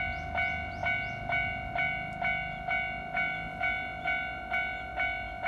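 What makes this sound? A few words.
crossing bell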